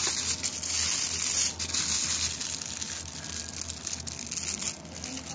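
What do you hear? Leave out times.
Plastic produce bag of cucumbers crinkling as it is picked up and handled.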